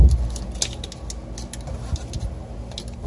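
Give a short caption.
Plastic zip ties being snipped with hand cutters and a compressor's wiring being pulled loose: scattered sharp clicks and snaps.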